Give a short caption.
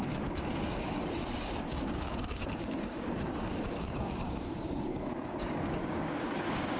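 Snowboard skidding and scraping down a steep, frozen piste, its edge unable to bite into the ice.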